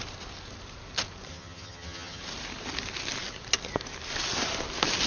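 Leaves and branches of dense thorny brush rustling and crackling as someone pushes through it on foot, with a sharp twig snap about one and a half seconds in. The rustling grows louder near the end.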